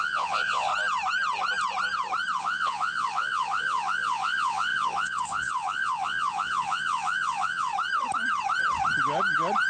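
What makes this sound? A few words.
siren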